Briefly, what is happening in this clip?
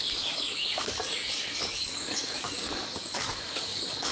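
Footsteps on dry leaf litter along a forest trail, a scatter of irregular rustles and crackles, over a steady high-pitched hum of insects.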